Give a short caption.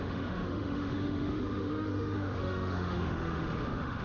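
KTM 500 EXC's single-cylinder four-stroke engine running while riding.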